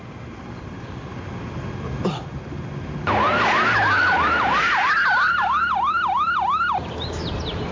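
Emergency-vehicle siren in a fast yelp, its pitch sweeping up and down about three times a second for roughly three and a half seconds from about three seconds in, then cutting off suddenly. A single sharp knock comes a second before it, over a steady low background hum.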